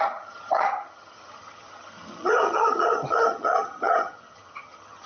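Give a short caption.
Small dog barking repeatedly: short sharp barks, sometimes several in quick succession, with brief pauses between runs.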